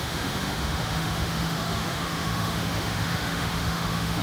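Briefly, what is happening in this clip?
Steady outdoor background rush with a low motor hum, like a distant engine running.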